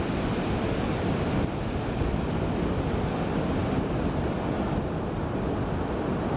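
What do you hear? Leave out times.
Steady rushing noise of ocean surf and wind, heaviest in the low end, with no separate calls or knocks standing out.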